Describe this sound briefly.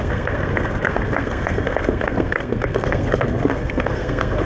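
Ride noise from a moving bicycle: a steady rush of wind on the bike-mounted microphone.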